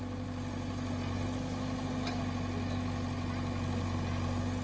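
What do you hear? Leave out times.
JCB 3DX Xtra backhoe loader's four-cylinder diesel engine running steadily, its level swelling and easing a little now and then, with a few faint clicks.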